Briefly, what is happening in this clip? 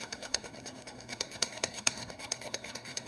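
Fuyu persimmon being shaved on a Japanese mandoline.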